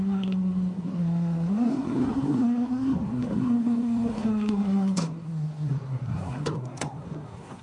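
Small vehicle's engine running steadily as it drives. Its pitch rises briefly about two seconds in, then falls and fades as it slows over the last few seconds, with a few sharp clicks.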